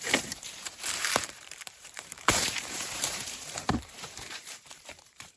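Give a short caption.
Crinkling and rustling handling noise in irregular bursts.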